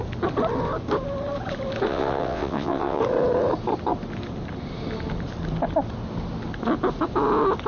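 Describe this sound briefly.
Backyard hens clucking in short, repeated calls while they feed.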